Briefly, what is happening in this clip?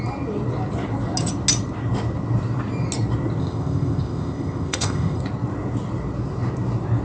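Metal fork and spoon scraping and clinking against a ceramic plate while eating rice, with a few sharp clinks.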